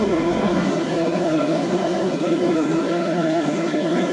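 Mosquito Magnet Patriot Plus power head running steadily with its propane burner lit: a constant fan hum with a steady tone. A brief click near the end.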